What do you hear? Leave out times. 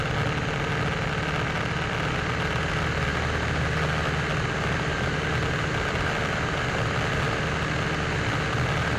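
Piston engine of an open-cockpit biplane running at a steady pitch in flight, with the rush of the slipstream over the aircraft-mounted camera.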